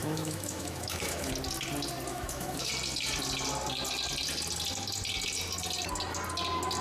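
Cassava nuggets frying in hot oil in a wok, a dense crackling sizzle that grows loudest in the middle while the pieces are stirred and lifted out with a wire skimmer.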